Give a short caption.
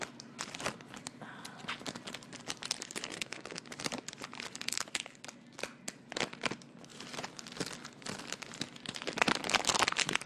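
A foil Pokémon trading-card booster pack being crinkled and torn open by hand.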